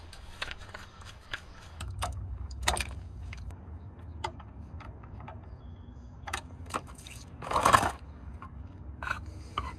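Scattered clicks, taps and scrapes of hands and metal parts being handled on a truck engine and oil pan, including the oil filler cap and the oily drain plug. One louder, longer burst of noise comes about eight seconds in.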